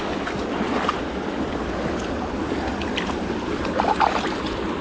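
Shallow stream water running steadily, with a few small splashes and clicks as a hand works in a landing net held in the water.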